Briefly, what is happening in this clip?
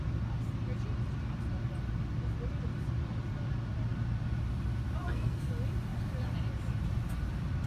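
Steady low rumble and hum of a TTC subway car heard from inside the car, with faint passenger voices over it.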